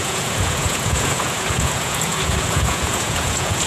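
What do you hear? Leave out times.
Steady rain falling in a pine forest, an even hiss.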